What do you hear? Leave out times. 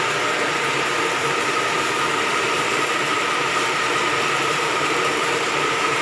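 Shipboard engine-room machinery running: a loud, unchanging drone with a constant high-pitched whine over a lower hum.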